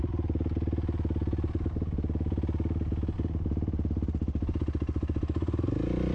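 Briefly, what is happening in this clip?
Yamaha dirt bike engine under load on a steep rocky climb, its pitch rising and falling as the throttle is blipped and eased, with rocks clattering under the tyres.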